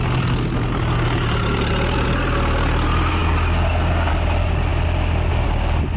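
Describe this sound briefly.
Mahindra 415 DI tractor's four-cylinder diesel engine running steadily under load while pulling a spring cultivator through the soil. The sound turns duller.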